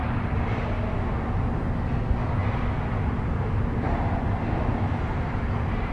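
Ice rink ambience during hockey play: a steady low rumble and hum, with a hiss of skates and sticks on the ice that rises and falls.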